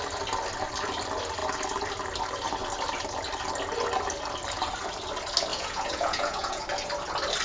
Capuchos Convent, inner fountain, room resonance, wtaer
28 August 2010, 14:40